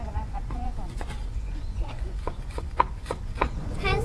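Cleaver chopping lemongrass on a round wooden chopping block: a run of sharp knocks, about two or three a second, starting about a second in.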